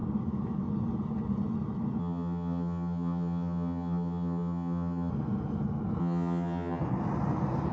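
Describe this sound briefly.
Gas forge burner running with a steady roar of burning gas.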